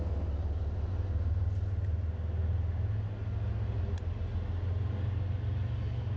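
MBTA HSP46 diesel locomotive pulling a commuter train away down the line, its engine and wheels giving a steady, loud, deep rumble.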